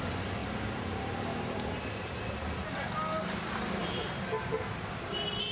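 Busy street ambience: steady road traffic with engines running, background voices of passers-by, and a short horn toot near the end.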